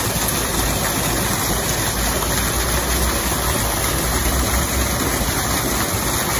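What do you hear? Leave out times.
Small cascade of water falling into a shallow pond, a steady splashing rush.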